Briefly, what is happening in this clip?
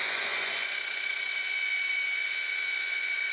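DeWalt compact plunge router running at full speed with a straight bit cutting into wood along a guide rail: a steady high whine over a rough cutting noise.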